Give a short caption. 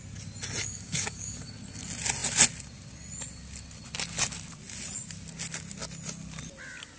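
Soft scattered clicks, rustles and tearing as ripe jackfruit is pulled apart by hand and its bulbs are cut from the fibres with a knife.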